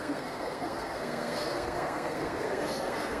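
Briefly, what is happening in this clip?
Z-scale model train running along the layout track, a steady sound over the even murmur of the exhibition hall.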